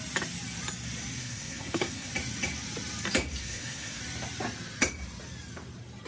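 A few sharp metallic clicks and knocks as aluminium pistons are handled and set down on a cast-iron engine block, the loudest about halfway and again about 4.5 seconds in, over a steady hiss.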